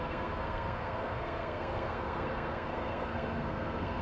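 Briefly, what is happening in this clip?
A heavy diesel truck engine running steadily, a constant hum with several held tones that never changes in pitch or level.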